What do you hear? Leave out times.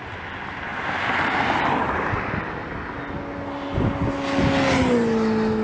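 Vehicles passing on an interstate highway.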